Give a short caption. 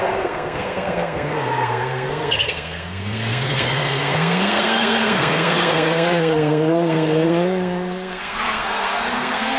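Rally cars driven flat out one after another on a gravel stage.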